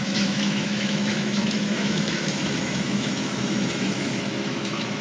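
H0-scale model tram running along the layout's track: a steady whir from its small electric motor and wheels on the rails, with a low hum and occasional sharp clicks.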